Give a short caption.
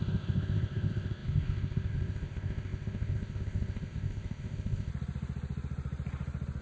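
Small engine-driven water pump running steadily, pulling pond water through the skimmer and hose.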